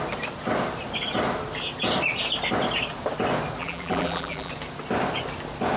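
A run of soft taps, roughly one a second, with a few faint high chirps a little over one and a half seconds in.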